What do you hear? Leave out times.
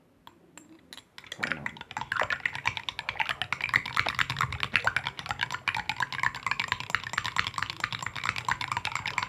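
Teaspoon clinking rapidly and continuously against the inside of a thin tea glass as sugar water is stirred to dissolve the sugar. A few light taps come first.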